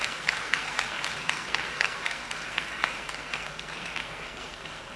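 Audience applauding, the clapping thinning out and fading away toward the end.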